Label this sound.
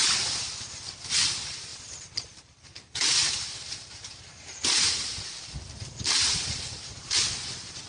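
rustling foliage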